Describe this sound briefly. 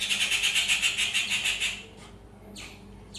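Birds calling.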